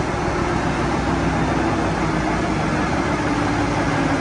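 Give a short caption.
Large marine diesel generator set starting.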